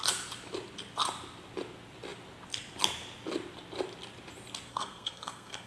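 Close-up crunching of raw cucumber being bitten and chewed, a run of irregular crisp crunches about two a second.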